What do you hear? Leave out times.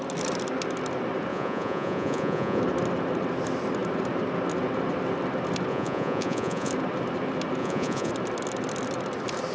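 Chevrolet Spark heard from inside the cabin at highway speed: a steady drone of engine and road noise.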